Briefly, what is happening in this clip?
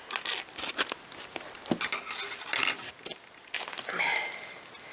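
Plastic wrapping being torn and crinkled as it is pulled off a cardboard storage box, in a string of short, irregular rips and rustles.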